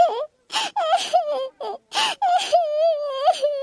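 A girl crying: a string of short sobbing cries, then from about halfway through one long, wavering wail.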